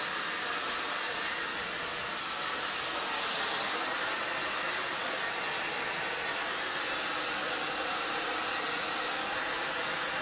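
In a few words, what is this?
hair dryer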